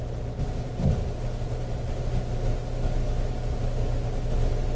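Steady low hum of a 681 series electric train's onboard equipment heard inside the car while it stands at the platform, not yet moving. A single thump about a second in.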